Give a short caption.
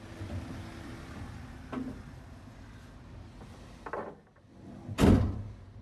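Strips of plywood knocking and thudding as they are handled and set down in a bare metal van's load area: several sharp knocks.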